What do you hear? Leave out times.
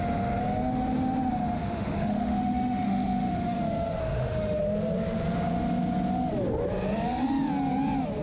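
The four brushless motors and propellers of a 5-inch FPV racing quadcopter (T-Motor F40 Pro II 2600kv) whine as they fly. The pitch rises and falls with the throttle.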